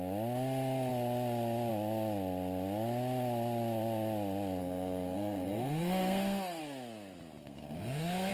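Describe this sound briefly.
Gas chainsaw cutting into a standing tree trunk. The engine runs at high revs, its pitch sagging and recovering again and again as the chain bogs in the wood.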